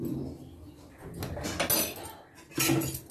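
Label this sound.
spoon and bowl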